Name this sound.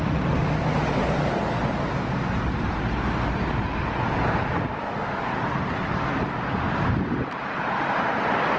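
engine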